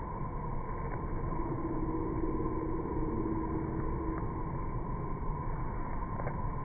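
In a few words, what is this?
ambience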